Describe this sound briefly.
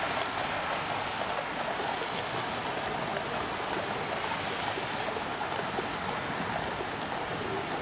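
Many horses' hooves clip-clopping on wet tarmac as a mounted troop of Household Cavalry passes, over a steady hiss of rain.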